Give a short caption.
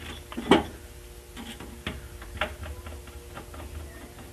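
Small irregular clicks and ticks of a screwdriver turning a terminal screw on a modular switch to clamp a wire.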